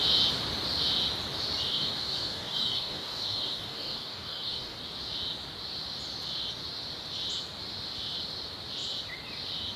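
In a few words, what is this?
insects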